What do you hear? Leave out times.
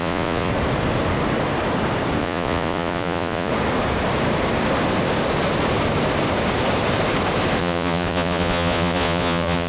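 Heavy sea surf breaking over rocks and onto sand: a continuous rush of foaming water that slowly swells and eases.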